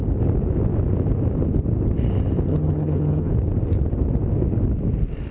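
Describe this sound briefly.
Strong wind buffeting the microphone.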